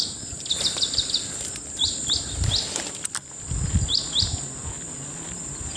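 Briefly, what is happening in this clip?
Insects droning steadily at a high pitch.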